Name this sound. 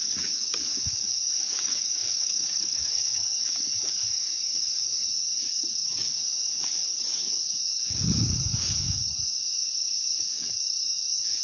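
insects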